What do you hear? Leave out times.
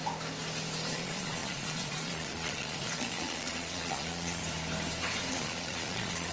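Steady rushing noise over a low, steady hum, with no clear breaks.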